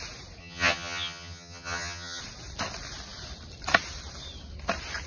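Long-handled hoe chopping into soil and weedy roots around arrowroot clumps, one strike about every second.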